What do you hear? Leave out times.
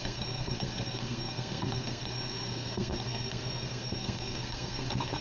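Keys of a Texas Instruments TI-83 Plus graphing calculator pressed in quick succession as numbers are typed in: a string of faint, irregular clicks.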